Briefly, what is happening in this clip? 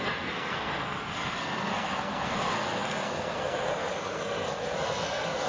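Airliner's jet engines, a loud, steady rush of engine noise.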